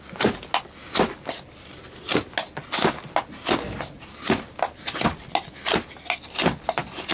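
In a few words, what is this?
hatchet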